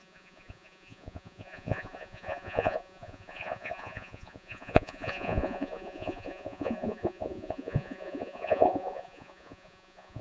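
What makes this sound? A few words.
water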